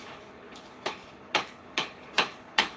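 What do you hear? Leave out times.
Kitchen knife stabbing down through a large set gelatin grape jelly on a stainless-steel tray, in quick sharp strokes.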